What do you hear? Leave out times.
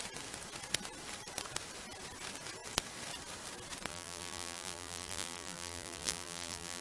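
Scattered sharp snaps and clicks of dry twigs and branches breaking as brush is gathered into a bulk bag, over a steady hiss.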